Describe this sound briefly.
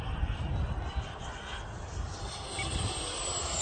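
Black Horse Viper XL RC jet's 100 mm Wemotec electric ducted fan flying past.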